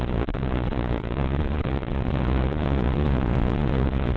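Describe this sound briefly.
Static from an analog FPV video receiver's audio channel: a steady hiss with scattered crackles and pops.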